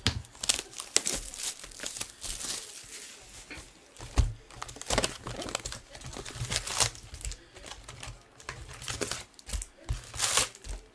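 Plastic shrink wrap torn and crumpled off a cardboard trading-card hobby box, with irregular crackling and low knocks as the box is handled and opened. Near the end the foil card packs rustle as they are lifted out.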